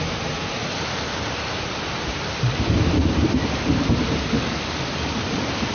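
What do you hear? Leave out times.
Heavy rain pouring steadily onto a street, a dense even hiss.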